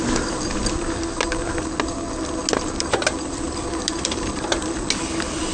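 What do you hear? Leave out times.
Mountain bike rolling along a dirt trail: a steady rumble of tyres and wind, with irregular sharp metallic clicks and rattles from the bike as it goes over bumps.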